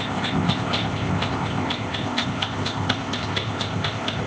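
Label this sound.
magnet engine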